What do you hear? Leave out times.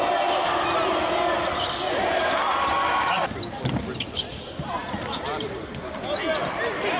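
Live basketball game sound in an arena: the ball bouncing on the hardwood court amid a murmur of voices and crowd noise, with sudden changes in level where clips are cut together.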